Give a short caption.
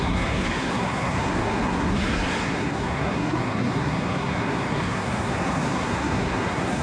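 Electric trams at a street stop: a high whine of several steady tones that glide in pitch in places, with steel wheels squealing on the rails.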